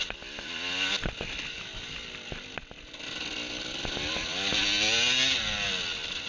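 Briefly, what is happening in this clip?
Off-road dirt bike engine being ridden hard, revving up and falling back again and again.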